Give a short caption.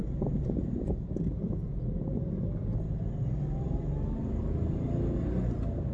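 Car interior driving noise: a steady low rumble of engine and tyres on the road, with the engine note rising a few times as the car speeds up.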